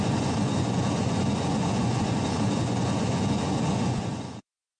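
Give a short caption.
Steady jet aircraft noise in flight, a constant rush of engine and airflow heard from aboard an aircraft.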